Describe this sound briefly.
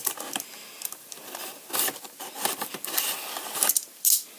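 A cardboard model-car box being handled and opened by hand.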